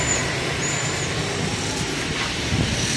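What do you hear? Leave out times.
Steady road traffic rumble.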